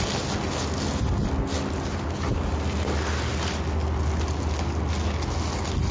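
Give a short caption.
Crumpled tissue paper rustling and bubble wrap crinkling as hands dig through a box and unwrap a glass item.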